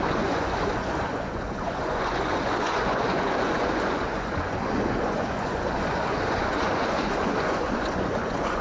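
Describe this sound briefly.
Sea waves washing against breakwater rocks.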